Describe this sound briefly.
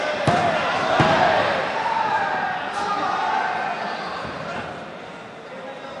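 Voices calling out around a kickboxing ring during a bout, with a few dull thuds in the ring.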